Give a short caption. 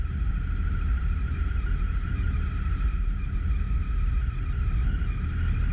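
Triumph motorcycle engine running as the bike rides along.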